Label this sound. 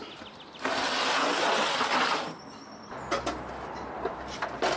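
birds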